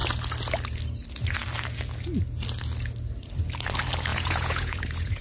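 Hands scooping and squeezing wet mud in shallow muddy water: irregular squelches and small splashes, over a steady low hum.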